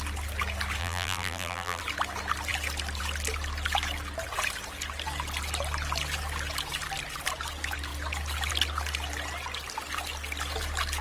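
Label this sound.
water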